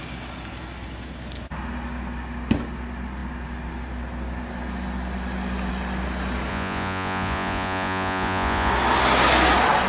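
Road traffic: a steady engine hum under passing cars, with one car going by close, loudest about nine seconds in. A single sharp knock comes about two seconds in.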